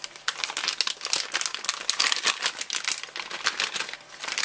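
Plastic packaging bags crinkling and rustling in the hands as they are pulled open, a dense run of irregular crackles.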